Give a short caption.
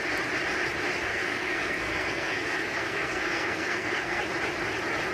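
A large flock of domestic ducks quacking all at once in a dense, continuous chorus as the birds run in a mass.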